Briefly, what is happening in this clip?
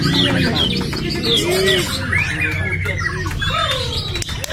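Many caged songbirds singing at once, a dense tangle of overlapping whistles, chirps and quick sweeping notes, among them a young white-rumped shama (murai batu) singing in its contest cage.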